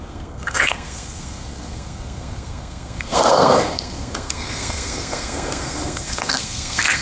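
Two men kissing: soft wet lip smacks and clicks with breathing, and a louder breath about three and a half seconds in.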